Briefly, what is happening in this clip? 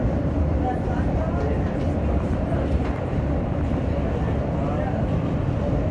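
New York City subway train heard from inside the car as it pulls out of an elevated station.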